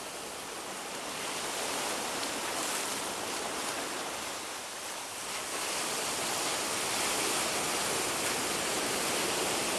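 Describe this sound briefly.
Ocean surf.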